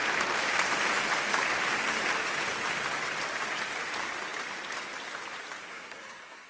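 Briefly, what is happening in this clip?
Concert audience applauding.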